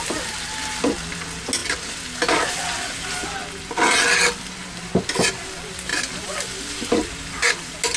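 Chopped meat sizzling in a wok over a wood fire while a utensil stirs it, scraping against the pan in short, irregular strokes, one longer scrape about halfway through.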